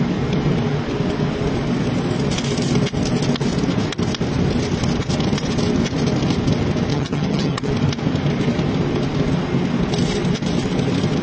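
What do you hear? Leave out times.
TIG welding arc on thin stainless steel sheet, hissing steadily as filler rod is fed in, over a steady low machine drone like a running engine.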